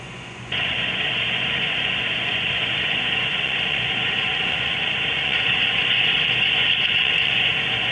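Sound-equipped HO scale model diesel locomotive playing an idling engine sound through its tiny onboard speaker: a steady, tinny noise that starts abruptly about half a second in and grows a little louder later.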